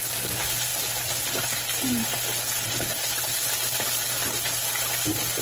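Meat sizzling on an electric griddle: a steady frying hiss with scattered faint clicks.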